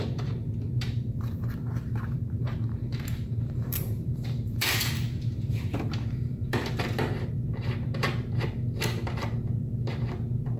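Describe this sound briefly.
Metal clicks and taps of a 5 mm Allen key turning out the front seat bolts on a Honda CBR1000RR, irregular and frequent.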